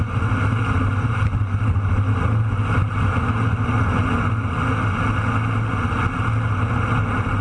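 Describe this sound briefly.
Motorcycle engine running at a steady cruise with wind rushing past, heard from a camera mounted low on the bike.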